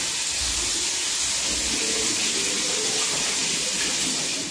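Kitchen sink tap running: a steady hiss of water that cuts off abruptly at the end.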